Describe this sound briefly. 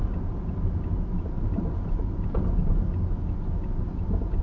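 A car driving through city streets, heard from inside the cabin.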